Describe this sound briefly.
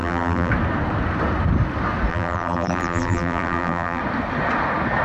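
Wind buffeting the microphone over the steady distant rush of a jet airliner landing.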